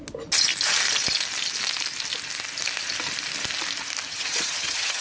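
Chopped onion hitting hot mustard oil in a karai, bursting into a loud sizzle about half a second in, then frying with a steady sizzle.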